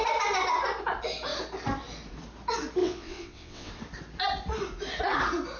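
Young boys laughing hard, with short excited cries and a few soft thuds of bodies hitting the couch and floor during rough play.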